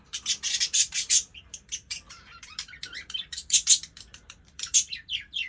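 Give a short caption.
Pet budgies chirping and chattering: a few faint chirps.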